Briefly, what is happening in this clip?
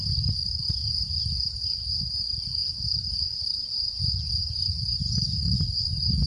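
Crickets chirring steadily and high-pitched without a break, with gusts of wind buffeting the microphone as low rumble that comes and goes.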